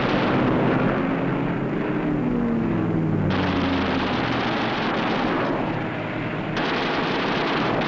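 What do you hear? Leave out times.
Piston-engined fighter aircraft running over a dense noise of explosions and gunfire.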